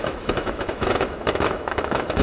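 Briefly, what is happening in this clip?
Aerial fireworks display.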